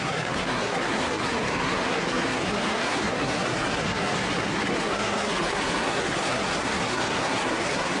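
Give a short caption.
Steady rush of wind buffeting the microphone of a camera riding on a moving scooter, with no clear engine note standing out.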